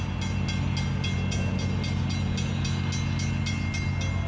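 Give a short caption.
Amtrak Downeaster's GE P42DC diesel locomotive approaching and sounding its air horn chord.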